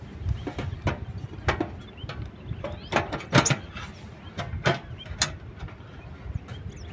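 Butane gas canister being fitted into a portable camping gas stove: about a dozen irregular sharp metallic clicks and knocks, the loudest about three and a half seconds in.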